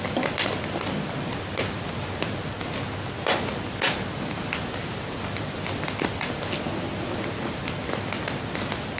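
Small, irregular metallic clicks of a curve pick working the pin stacks of a brass Abus 85/50 padlock under tension, the two loudest about three and a half seconds in, as the picker works to regain a lost false set.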